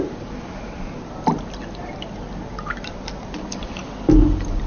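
Water poured from a plastic bottle into a glass, with faint clicks and knocks as the bottle and glass are handled, and a louder dull thump about four seconds in.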